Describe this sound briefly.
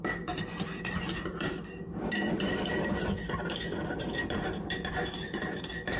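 A metal teaspoon stirring instant coffee in a mug, clinking quickly and repeatedly against the inside.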